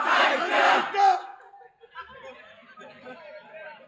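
Crowd of listeners shouting a response together, loud for about the first second, then dying away to faint murmuring.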